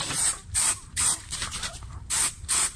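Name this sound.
aerosol spray can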